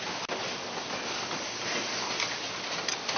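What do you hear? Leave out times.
Automatic disposable-needle assembly machine running: a steady mechanical clatter of many quick, irregular clicks over a high hiss.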